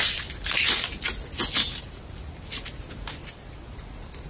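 Clear slime being squeezed and pulled apart by hand: a run of sticky crackles and pops, loudest at the start, thinning after about two seconds to a few faint clicks.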